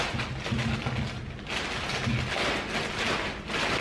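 Clear plastic bag crinkling and rustling in irregular surges as it is pulled open by hand, the sharpest crackle near the end.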